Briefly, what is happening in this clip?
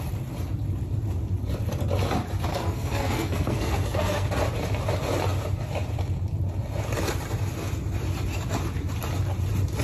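Gloved hands rubbing and scrunching wet hair on a mannequin head.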